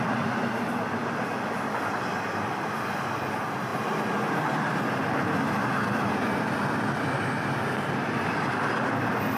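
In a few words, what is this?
freight train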